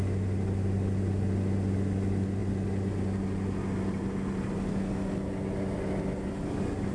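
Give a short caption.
Propeller airplane in cruise, heard from inside the cabin: a steady engine and propeller drone with a low hum and evenly spaced higher tones over rushing air noise.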